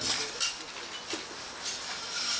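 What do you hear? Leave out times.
Street ambience.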